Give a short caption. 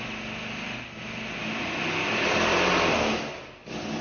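Small two-stroke hedge trimmer engine running at a steady fast speed.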